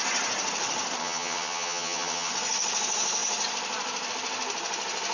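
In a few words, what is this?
machine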